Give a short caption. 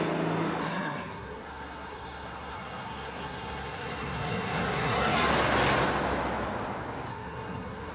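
Heavy vehicles driving past one after another.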